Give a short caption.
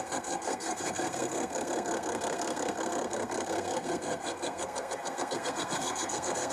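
End mill on a mini milling machine taking a light facing cut across the base of a brass bearing block. The spindle runs with a rapid, even pulsing as the cutter teeth bite the brass, starting abruptly and carrying on steadily.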